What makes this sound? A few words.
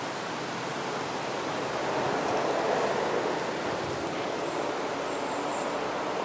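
wind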